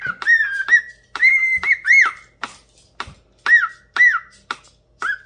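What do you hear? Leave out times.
Cockatiel singing to its reflection: a run of short whistled phrases that glide up and down in pitch, with sharp clicks between the notes.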